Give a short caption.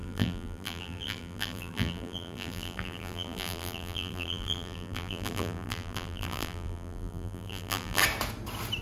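Young white chickens peeping softly: short high cheeps repeated through the whole stretch, with scattered light taps and rustles as the birds peck and move about on the bedding.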